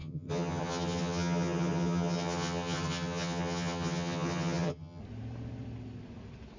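Snowmobile engine running at a steady speed, with rushing wind and track noise, as it tows a loaded sled across lake ice; it cuts off abruptly about five seconds in, leaving a much quieter low hum.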